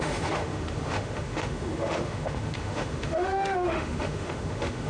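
A person chewing a mouthful of tahu isi (fried stuffed tofu) close to the microphone, with frequent soft wet mouth clicks and smacks. A short hum from the voice comes about three seconds in.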